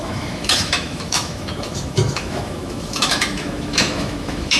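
Hand potato masher working cooked potatoes in a pot: soft, irregular knocks and clicks, about seven of them.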